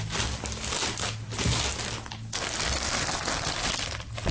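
Thin plastic film wrapping crinkling and rustling as a folded T-shirt is pulled out of it by hand, with a dull knock or two of handling.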